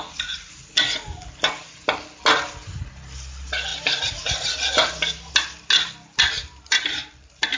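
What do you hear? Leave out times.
A spatula scraping and knocking against a frying pan as fried octopus and squid are stirred through chili sambal.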